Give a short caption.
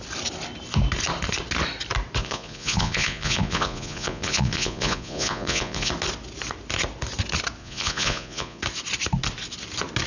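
A tarot deck being shuffled by hand: a long run of quick card flicks and riffles, with a few dull knocks as the cards settle.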